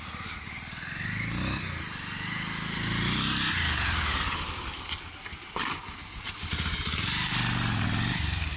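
Bajaj Pulsar 220F's single-cylinder engine running as the motorcycle rides past and away. Its note rises and falls in surges, loudest about three and a half seconds in and again about seven and a half seconds in.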